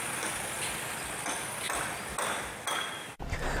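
Wooden protective boards knocking as they are taken down from a shop doorway after the flood: about five sharp knocks and taps spread over three seconds, over a faint steady high tone.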